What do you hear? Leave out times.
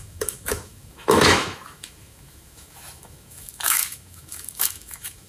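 Clay and slime squeezed and stretched by hand.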